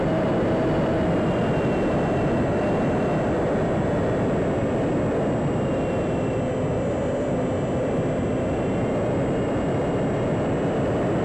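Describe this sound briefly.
Electric motor and propeller of a 55-inch RC Cessna 182 model plane in flight, heard from a camera on board. It makes a loud, steady whine with small drifts in pitch over heavy rushing air noise.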